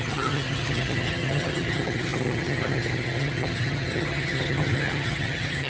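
A motor vehicle engine running steadily in the background, under a low even hum of traffic noise, with a couple of faint clicks.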